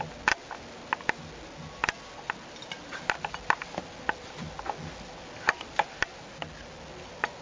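Irregular sharp clicks and taps, a dozen or more at uneven intervals, from a pet pouched rodent moving about its enclosure on hard flooring and bedding.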